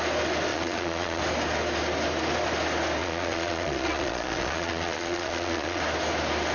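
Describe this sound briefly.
Highway HHF truck-mounted pressure digger at work, its engine and hydraulic drive running steadily while the drill stem turns in the ground.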